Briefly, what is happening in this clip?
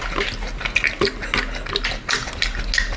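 Close-miked mouth sounds of eating ghugni, a spiced yellow pea curry, by hand: wet chewing and smacking in a quick, irregular run of short sharp clicks.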